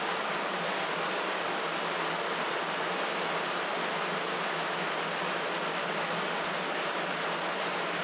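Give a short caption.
Wastewater rushing through a sewer: a steady, unbroken rushing noise with little deep rumble.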